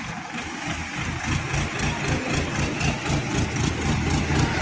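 Mobile crane's diesel engine running with a rapid, even low throb, getting louder from about one and a half seconds in as the crane hoists the generator set.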